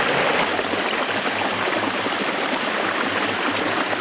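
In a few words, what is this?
water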